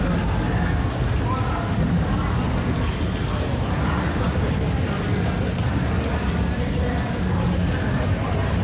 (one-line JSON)
{"title": "Bissingen an der Teck, Deutschland - Bissingen an der Teck - Small square, fire service festivity", "date": "2014-08-10 14:44:00", "description": "Bissingen an der Teck - Small square, fire service festivity.\nBissingen was visited by R. M. Schafer and his team in 1975, in the course of 'Five Village Soundscapes', a research tour through Europe. So I was very curious to find out what it sounds like, now.\n[Hi-MD-recorder Sony MZ-NH900, Beyerdynamic MCE 82]", "latitude": "48.60", "longitude": "9.49", "altitude": "419", "timezone": "Europe/Berlin"}